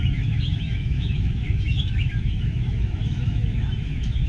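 Many caged red-whiskered bulbuls singing at once: a dense chorus of overlapping chirps, over a low steady rumble.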